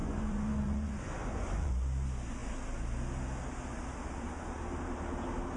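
Road traffic passing on a hillside road: car and taxi engines humming one after another over a steady rushing of tyres and air.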